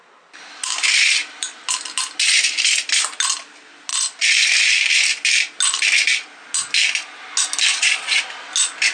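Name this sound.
ice cubes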